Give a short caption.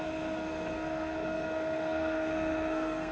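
Yang CK-3B CNC lathe standing powered up, giving a steady machine hum: a couple of clear steady tones over an even hiss.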